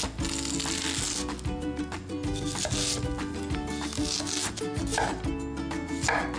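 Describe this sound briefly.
A kitchen knife slicing through peeled nagaimo (Chinese yam) on a wooden cutting board, with rasping cuts.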